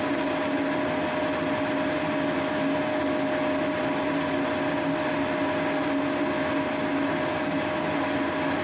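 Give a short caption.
Electrolux bagless cyclonic canister vacuum cleaner running steadily, sucking wasps in through its hose: an even rushing motor whine with one clear steady tone, unchanged throughout.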